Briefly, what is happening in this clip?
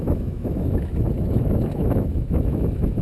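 Steady wind noise on the microphone over the rush of water along the hull of a Tayana sailboat under sail.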